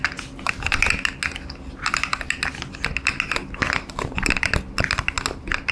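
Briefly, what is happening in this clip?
Dense, irregular plastic clicking and clacking from a jointed rainbow fidget slug toy, its segments knocking together as it is flexed and twisted in the hands, with a few short pauses.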